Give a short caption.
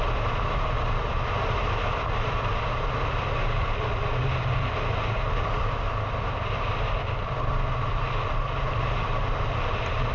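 Motorcycle engine running steadily at cruising speed, with wind noise over the camera microphone.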